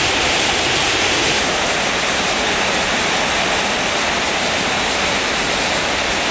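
A river in flood: a steady, loud rush of fast-moving floodwater churning past.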